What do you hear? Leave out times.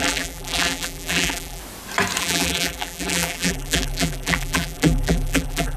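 Metal potato masher pressing butter-moistened crushed digestive biscuit crumbs into a square stainless steel mousse ring as a cheesecake base: a quick, uneven run of soft crunching taps with a few sharper knocks.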